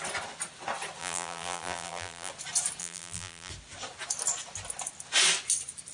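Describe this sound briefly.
Dog sniffing hard in quick noisy bursts, with some panting, its nose worked along a door threshold while searching for a scent hide.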